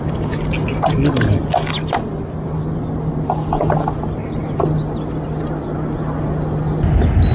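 Scattered clicks and light knocks of fishing gear being handled on the deck of a stand-up paddleboard, over a steady low hum that stops near the end.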